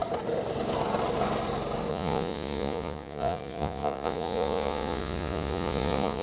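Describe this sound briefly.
Monsieur Cuisine Connect kitchen machine running its food-processor attachment at speed 5, the grating disc shredding carrots fed down the chute. A steady motor whir with irregular rattles and knocks.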